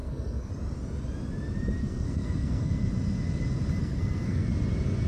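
Boeing 717's rear-mounted Rolls-Royce BR715 turbofans spooling up to takeoff power: a whine rising in pitch over a low rumble that grows louder as the jet starts its takeoff roll.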